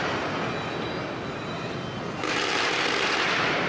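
A steady crackling hiss that jumps suddenly louder about two and a half seconds in, then slowly eases.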